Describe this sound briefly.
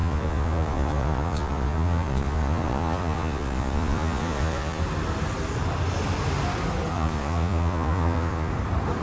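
Steady rushing hiss of compressed air from a cylinder leak-down tester flowing into the cylinder of a VW EA111 1.6 eight-valve engine, over a steady low rumble. The air is escaping past a valve that is still not fully closed, so the cylinder is not sealing.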